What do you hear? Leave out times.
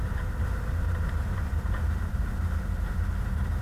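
Dodge Ram 2500's Cummins inline-six turbo-diesel running steadily while the truck pushes snow with a V-plow, a low rumble heard from inside the cab. A few sharp knocks cut through it.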